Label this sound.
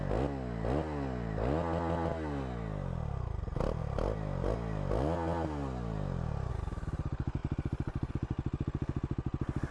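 motorcycle engine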